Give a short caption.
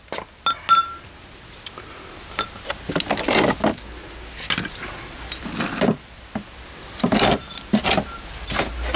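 Irregular metal clinks and knocks, about a dozen, some ringing briefly, as an Emerson hydraulic jack and its pump handle are handled, lifted out of a plastic carrying case and set down.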